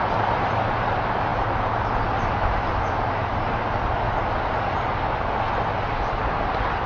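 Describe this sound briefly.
Steady outdoor background rumble of distant traffic.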